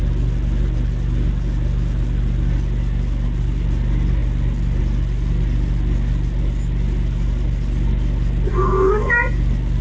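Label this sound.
cat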